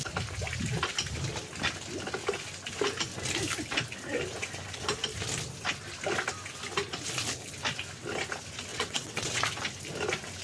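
Jetmatic manual water pump being worked by hand, water splashing from the spout amid irregular knocks and clatters from the handle and piston. With its damaged rubber cup repaired, the pump draws water again and works stiff, like new.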